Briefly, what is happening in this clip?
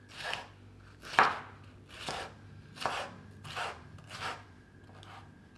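A chef's knife chopping bell peppers on a wooden cutting board.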